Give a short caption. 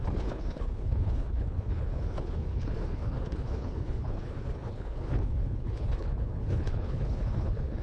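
Mountain bike descending loose, rocky singletrack at speed: heavy wind rumble on the microphone over tyre noise on dirt, with occasional sharp knocks as the bike hits rocks.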